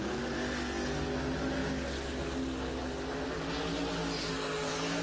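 Drag race car engines rev up sharply and then hold steady at high rpm, loud and continuous, as in a burnout spinning the rear tyres.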